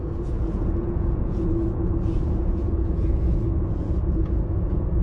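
Car cabin noise heard from inside while the car is moving: a steady low rumble of engine and road, with a steady mid-pitched hum over it.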